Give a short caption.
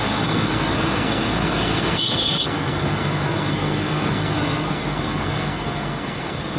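Motorcycle engine running steadily under wind and road noise while riding along a street.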